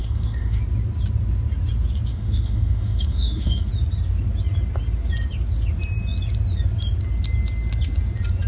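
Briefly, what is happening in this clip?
A young squirrel chewing a sticky piece of date close to the microphone, making small wet clicks, with birds chirping in the background over a steady low rumble.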